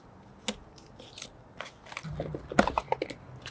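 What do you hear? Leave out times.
A cardboard pizza box being handled and its lid opened: scattered taps, creaks and rustles of the cardboard.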